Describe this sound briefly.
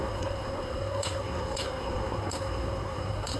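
Crisp crunching of firm raw sour fruit being chewed with chilli salt: about nine sharp, irregularly spaced crunches.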